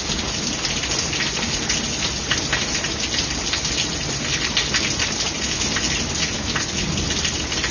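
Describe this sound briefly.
Steady rain falling, with many close drops ticking on hard surfaces.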